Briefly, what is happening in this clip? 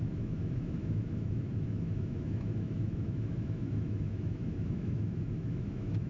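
Steady low rumble of a Boeing 777-200ER's engines and rushing airflow, heard inside the passenger cabin while the airliner descends on approach.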